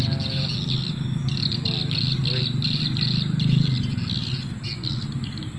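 Swiftlets chirping in rapid, repeated high twitters around a swiftlet house, over a steady low hum.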